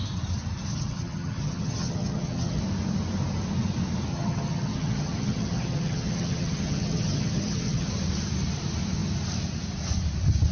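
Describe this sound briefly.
Steady low outdoor rumble.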